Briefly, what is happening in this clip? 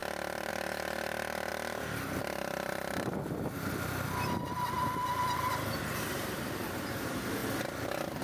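Motorcycle engine running steadily while riding along, with road and wind noise.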